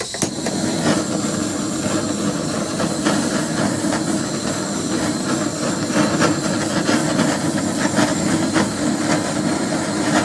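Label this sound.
gas torch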